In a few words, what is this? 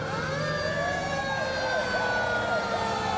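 siren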